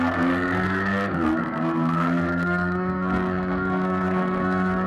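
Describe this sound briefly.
Suzuki GSX-R750 inline-four engine running hard at high revs.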